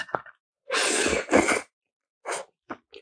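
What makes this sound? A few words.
eating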